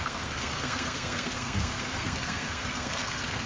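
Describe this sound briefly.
Steady rush of running water at a koi pond, with a few sharp clicks or small splashes scattered through it.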